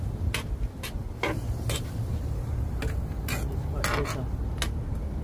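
Metal utensils clinking and tapping against a cooking pot, about nine irregular clinks, some ringing briefly, over a low steady rumble.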